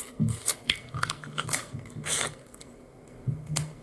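Close-miked eating sounds from a crawfish boil: chewing and sucking on boiled crawfish and fingers, with scattered sharp clicks and crackles from the shells.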